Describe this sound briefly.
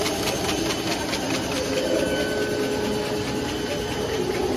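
LB1200 high-speed paper box forming machine running steadily: a continuous mechanical hum with fast, regular clicking from its moving parts.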